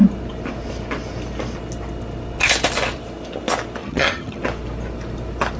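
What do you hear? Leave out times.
A person eating a crisp fried-tortilla tostada.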